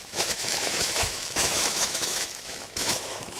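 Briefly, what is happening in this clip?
Bubble wrap crinkling and rustling as gloved hands handle and fold it, with many small crackles.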